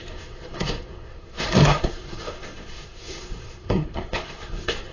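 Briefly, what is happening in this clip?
Large cardboard box lid being pulled open by hand: cardboard scraping and flapping.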